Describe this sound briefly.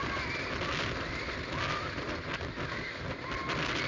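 Wooden roller coaster train rattling and rumbling fast along its timber track, with heavy wind buffeting the microphone and riders screaming again and again.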